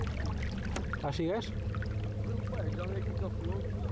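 Fishing kayak under way, water washing along the hull over a steady low drone.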